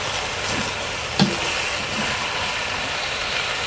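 Lamb and bok choy sizzling in a hot wok with a steady hiss while a spatula stirs them, knocking sharply against the wok once about one and a half seconds in.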